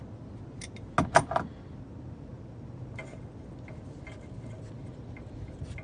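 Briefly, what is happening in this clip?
Metal spanner clinking against the oil pressure switch's hex and the surrounding engine metal while the switch is worked loose, in a few sharp irregular clinks.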